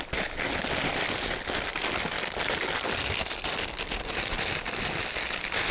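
Clear plastic packaging bags rustling and crinkling as they are handled and pulled open, a continuous run of crackles.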